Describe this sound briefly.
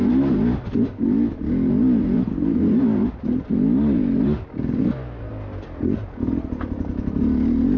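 Dirt bike engine revving up and down in short bursts at low speed over rocky ground, with frequent throttle chops as the rider picks through rocks.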